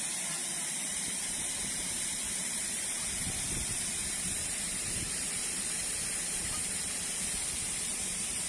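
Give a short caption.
Shallow stream running fast over rocks: a steady hiss of rushing water.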